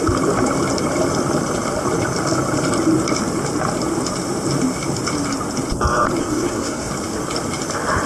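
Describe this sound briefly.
Underwater sound picked up by a waterproof compact camera.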